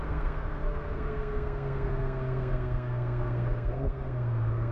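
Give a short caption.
Alfa Romeo Giulietta Quadrifoglio Verde's turbocharged 1750 TBi four-cylinder, breathing through a Supersprint exhaust, heard from inside the cabin as the car pulls through the gears.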